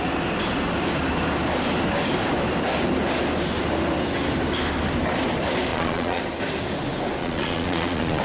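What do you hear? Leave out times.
High Speed Train (InterCity 125) Mark 3 coaches rolling past as the train pulls out, wheels clattering over rail joints under a steady loud rumble.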